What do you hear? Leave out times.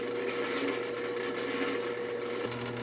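Metal lathe running with a steady hum, taking a light skim cut on a 12L14 steel shaft.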